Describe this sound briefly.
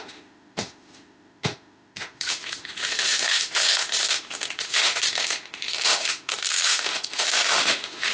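Hockey card pack wrapper crinkling and tearing as the pack is opened.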